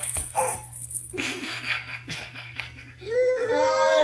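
Young children vocalizing and laughing: short breathy laughs early on, then a drawn-out high-pitched voiced 'aah' starting about three seconds in.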